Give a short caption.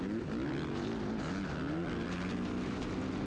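Motocross bike engine at race pace, heard from the rider's own bike, its pitch climbing and dropping over and over with throttle and gear changes. Wind rushes over the microphone throughout.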